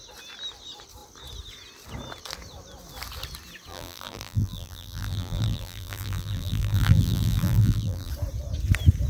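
Birds calling in quick, short chirps again and again, with a louder low rumble through the second half.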